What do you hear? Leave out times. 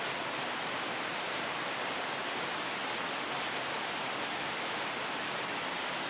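Steady rain falling in an even hiss, with no thunder.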